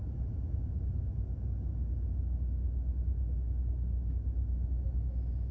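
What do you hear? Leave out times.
Steady low rumble of engine and road noise inside the cabin of a moving road vehicle.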